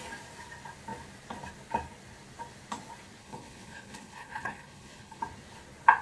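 A utensil stirring steamed broccoli and cauliflower in a pan of butter, making irregular light taps and clicks against the pan, with one louder knock near the end.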